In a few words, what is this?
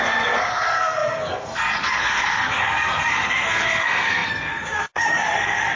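rooster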